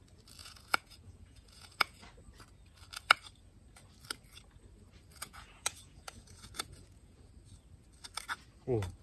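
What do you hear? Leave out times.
Metal spoon clinking and scraping against a small ceramic bowl as chili salt is mashed in it.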